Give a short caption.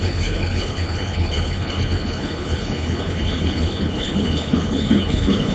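Diesel locomotive hauling a Mugunghwa-ho passenger train pulling into a station platform.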